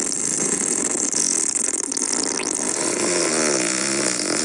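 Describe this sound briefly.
A child blowing a long, buzzing raspberry into a telephone handset.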